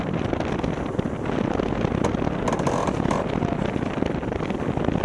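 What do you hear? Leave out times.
Steady rushing noise of wind across the microphone and water streaming along the hull of a Maxi72 racing yacht sailing fast.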